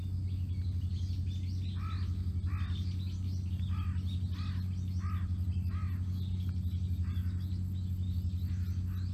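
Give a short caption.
Birds calling in series of short repeated notes.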